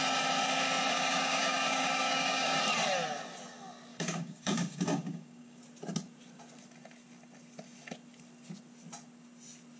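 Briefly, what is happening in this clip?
An electric heat gun runs steadily with a fan whine, warming steel revolver parts before cold bluing.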